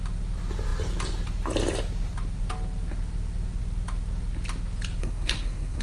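A person sipping tea from a small cup: a short slurp a little under two seconds in, another brief sip or breath near the end, and a few faint clicks, over a steady low hum.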